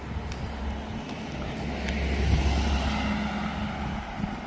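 A car driving past on an asphalt street: tyre and engine noise swells to its loudest about halfway through, then fades.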